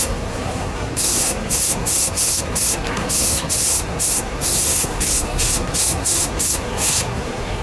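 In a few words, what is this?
spray can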